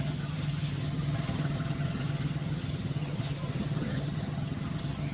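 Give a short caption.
Steady outdoor background noise: a continuous low rumble with a murmur of voices and a steady high hiss, without pauses.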